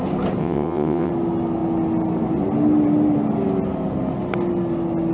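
Inside a Volvo 7000A articulated natural-gas (CNG) city bus under way: the engine and driveline give a steady whine over road noise, the pitch shifting slightly about two seconds in, with a faint rattle-click near the end.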